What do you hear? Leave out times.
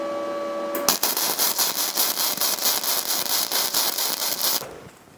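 Wire-feed MIG welding arc laying test beads of flux-core wire.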